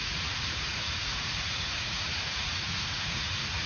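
Steady hiss of rain falling, even and unbroken, with no thunder.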